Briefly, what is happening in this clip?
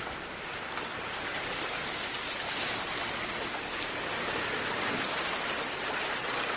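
Steady rush and splash of river water around the tyres of a 4x4 as it fords a shallow, rocky river.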